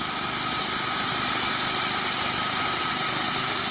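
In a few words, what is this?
model helicopter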